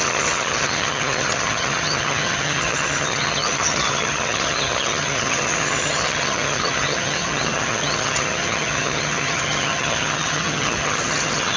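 Forest ambience: a steady hiss with many scattered short, high chirps and a steady high whine.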